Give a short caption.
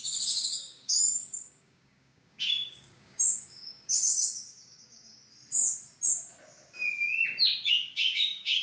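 Orange-headed thrush (anis merah) singing: bursts of quick, varied high whistled phrases and trills, broken by short pauses.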